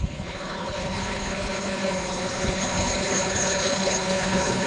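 DJI Mavic Pro quadcopter's four motors and propellers spinning up for take-off, growing louder over the first couple of seconds and then holding a steady whine as the drone lifts off and hovers.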